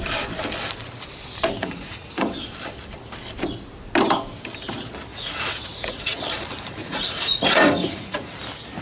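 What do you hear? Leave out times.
A spanner clinking and scraping on the rusted nut and bolt of a grass collector's brush-driveshaft clamp as it is worked loose.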